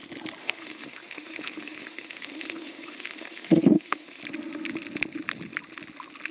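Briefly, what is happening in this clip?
Underwater sound picked up by a camera in a waterproof housing: muffled water rushing and gurgling in uneven surges, with many scattered clicks and crackles.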